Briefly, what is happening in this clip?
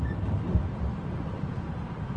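Cabin noise inside an E653-series electric express train running at speed: a steady low rumble of the wheels on the rails.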